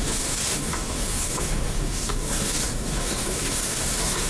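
Low, steady rumble of a vehicle driving slowly over a dirt road, heard from inside the cab, with a few small clicks and ticks scattered through it.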